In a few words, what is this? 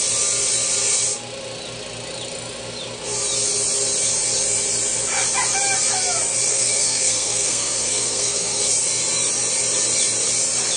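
wood sanding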